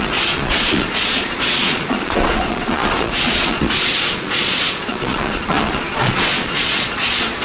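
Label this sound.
spray can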